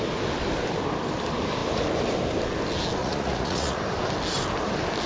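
Steady rush of flowing river water, an even, unbroken hiss.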